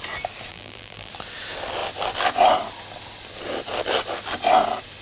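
Knife sawing through a crusty baguette on a wooden cutting board: faint rasping strokes, heaviest about two seconds in and again near the end.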